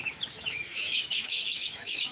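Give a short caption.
A cage crowded with masked and Fischer's lovebirds chattering: many high, sharp chirps and squawks overlapping in a constant racket.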